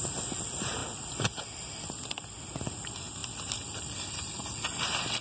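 Scattered rustles and light knocks of a pineapple plant being handled as a stick is set beside its leaning fruit to prop it up. Underneath runs a steady high-pitched drone of cicadas.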